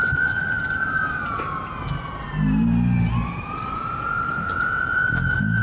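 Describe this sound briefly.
An emergency vehicle siren wailing, its pitch rising and falling slowly in three long cycles.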